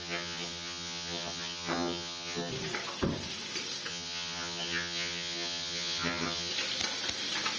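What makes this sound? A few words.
frying pan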